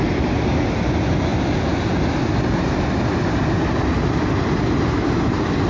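Steady rushing of river water pouring over a low weir, an even noise with no breaks.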